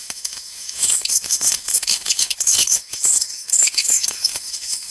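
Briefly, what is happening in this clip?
Loose plastic LEGO pieces clicking and clattering as they are handled and picked through.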